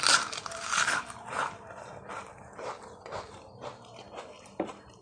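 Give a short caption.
Close-miked eating by hand: scattered wet chewing, lip smacks and clicks as rice and fried potato are chewed and mixed with the fingers on a steel plate.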